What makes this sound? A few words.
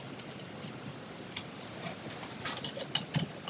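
screwdriver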